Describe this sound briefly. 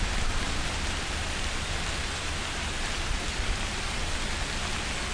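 Soft, steady rain falling, an even hiss.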